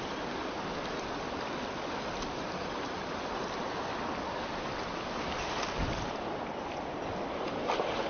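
Shallow mountain stream rushing over rocks, a steady wash of water close to the microphone. A dull thump about five and a half seconds in and another near the end.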